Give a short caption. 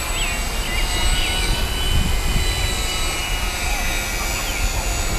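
Electric brushless motor and propeller of a small foam RC flying wing whining in flight.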